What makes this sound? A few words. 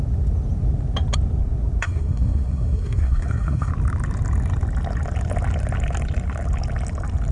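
pouring tea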